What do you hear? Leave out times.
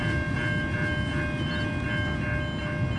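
Grain hopper wagons rolling past on steel rails, the wheels clacking over rail joints, the rumble fading as the last wagon goes by and moves away. Level crossing warning bells ring steadily through it.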